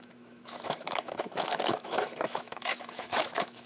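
Small cardboard Lego box being pushed open at its tab: after a quiet moment, about a second in, a run of irregular clicks, creaks and rustles of the card.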